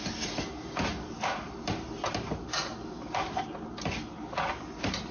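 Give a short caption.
A cooking utensil knocking and scraping against a frying pan as food is stirred.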